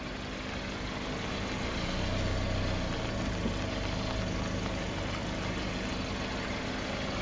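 Car engine running at low speed as the car creeps forward, a steady hum that swells a little partway through, with one light click about three and a half seconds in.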